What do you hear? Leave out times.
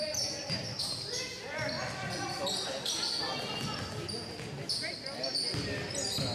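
Basketball game in an echoing gymnasium: voices shouting and calling, sneakers squeaking on the hardwood floor and a basketball being dribbled.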